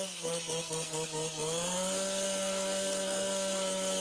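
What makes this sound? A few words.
brush cutter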